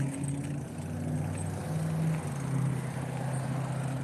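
Steady hum and rush of motor traffic on the road, picked up by a phone on a bicycle being ridden alongside it.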